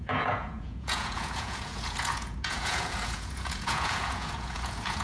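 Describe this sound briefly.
Hands tossing a dry snack mix of pretzel sticks, Cheerios, Chex cereal and cashews in a metal baking pan.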